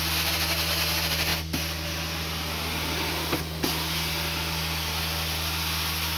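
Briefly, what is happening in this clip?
Carpet-cleaning extraction wand, a TMF swivel wand with a 14-inch head, drawn across carpet under steady vacuum suction with the hiss of the spray, with a low steady hum under it. The sound is broken briefly by a few short clicks or dips as the wand is worked.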